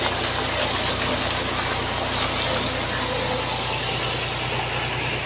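Tubewell discharge: a thick jet of water gushing steadily from the outlet pipe into a brick channel and churning there, over the steady low drone of the pump running.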